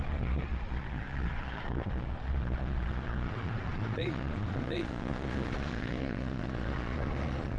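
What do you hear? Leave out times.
Steady low outdoor rumble of wind and passing traffic across the open pier.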